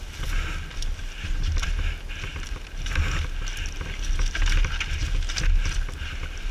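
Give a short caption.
Downhill mountain bike running fast over a rocky, rutted dirt trail: wind buffeting the helmet-mounted microphone with continual rattling and knocks from the bike and tyres over rocks and roots.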